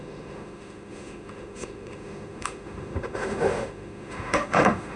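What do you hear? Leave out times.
Scissors cutting off ribbon ends.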